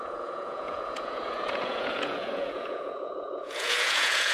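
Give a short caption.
Garden-scale model diesel locomotive and hopper wagons running on the track: a steady motor and gear whine with wheels rolling and rattling over the rails.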